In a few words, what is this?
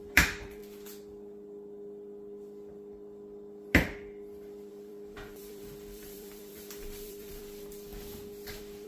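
shaker cup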